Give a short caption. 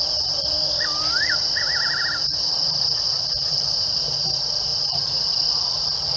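A steady, high-pitched chorus of crickets or other insects at night.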